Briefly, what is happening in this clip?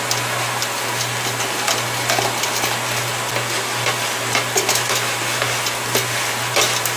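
Rice flour being rubbed by hand through a stainless-steel mesh sieve: soft scraping with scattered light clicks and taps of the metal sieve, over a steady low hum.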